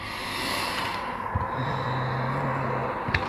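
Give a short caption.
Playing cards being handled and shuffled by hand.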